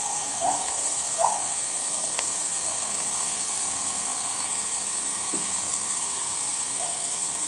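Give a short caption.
Steady, high-pitched drone of summer cicadas.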